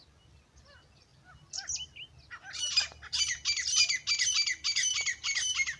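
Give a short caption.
Grey francolin calling.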